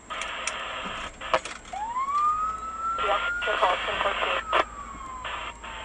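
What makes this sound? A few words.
siren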